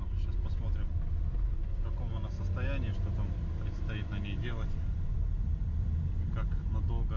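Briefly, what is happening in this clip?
Low, steady road and engine rumble heard inside a moving car's cabin as it drives over rough, patched asphalt, with scattered short knocks.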